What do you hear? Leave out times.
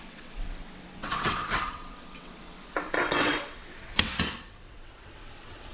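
Vegetables sizzling in sauce in a skillet while a wooden spatula stirs and scrapes through them.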